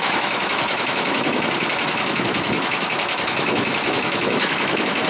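A rapid, evenly repeating mechanical clatter over a steady rushing noise.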